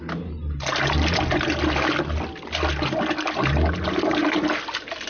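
Soapy water splashing and sloshing in a plastic basin as a hand swishes through it, washing a toy car. It starts about half a second in, goes on in repeated strokes, and dies down near the end.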